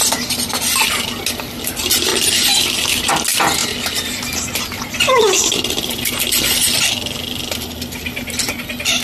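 Light clicks and clinks of a steel spoon against a steel bowl and of dry puchka shells being cracked and handled, with one short call falling in pitch about five and a half seconds in.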